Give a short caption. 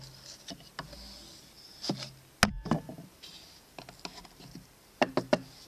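CNC router spindle winding down.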